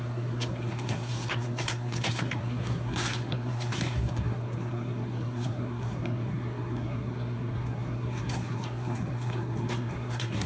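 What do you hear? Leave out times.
Puppies scrambling over newspaper: the paper rustles and crinkles with irregular little clicks of claws. A steady low hum runs underneath.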